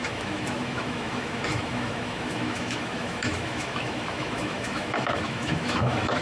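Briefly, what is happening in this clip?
A metal fork tapping and scraping against a tray while gathering noodles. There are scattered light clicks.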